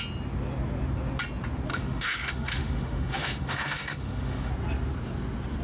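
Metal knocks and clinks from an improvised iron leg-extension machine being adjusted: a handful of separate impacts, the last two close together. A steady low hum of traffic runs underneath.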